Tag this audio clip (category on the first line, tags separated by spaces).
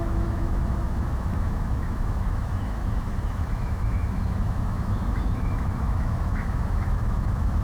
Soundscapes > Nature
phenological-recording natural-soundscape meadow nature soundscape raspberry-pi alice-holt-forest field-recording